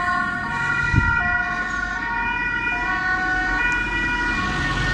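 German fire-brigade two-tone siren (Martinshorn) sounding on an emergency run, alternating between a low and a high tone about every three-quarters of a second.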